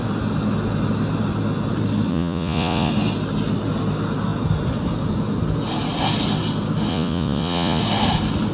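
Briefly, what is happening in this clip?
Small circulation pump running with a steady low hum, pushing water through tubing into a tank.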